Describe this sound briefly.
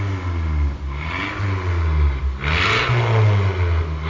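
Mercedes-Benz A250's turbocharged 2.0-litre four-cylinder, breathing through a full stainless-steel exhaust with custom downpipe and valved muffler, revved repeatedly while stationary.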